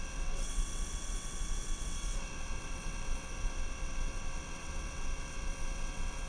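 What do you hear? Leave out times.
Small ultrasonic cleaning bath running with a steady hum and several steady high tones that change a few times.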